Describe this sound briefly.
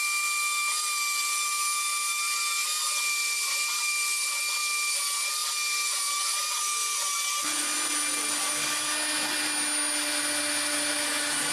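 CNC router spindle running a 2 mm diamond-toothed cutter through 2 mm fibreglass (GFK) sheet: a steady high machine whine over the hiss of the vacuum dust extractor drawing through the brush shroud.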